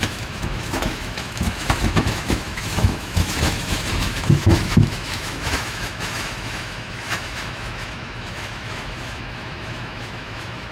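Handling noise from a cardboard box with plastic wrap: scattered crinkles and light taps. Two heavier thumps come about four and a half seconds in as the box is set down on the table.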